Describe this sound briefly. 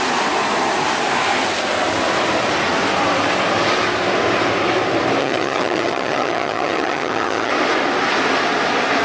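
A field of dirt-track modified race cars running at racing speed, their V8 engines blending into one loud, steady drone.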